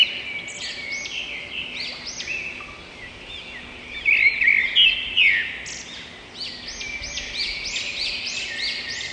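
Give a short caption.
Recorded birdsong: many small birds chirping and trilling in quick, high phrases.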